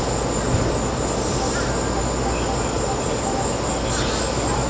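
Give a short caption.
Crickets chirping in a continuous high-pitched chorus, a steady unbroken trill.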